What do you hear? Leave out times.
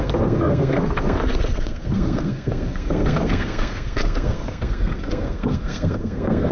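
Mountain bike descending fast over a rough dirt and rock trail: continuous wind rush on the microphone and tyre rumble, with frequent rattling knocks from the bike over bumps.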